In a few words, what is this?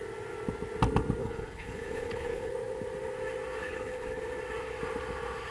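wind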